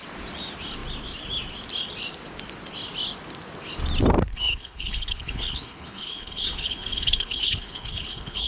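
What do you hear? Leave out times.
Small songbirds chirping over and over in short, high notes. Now and then there are low thumps and rumbles.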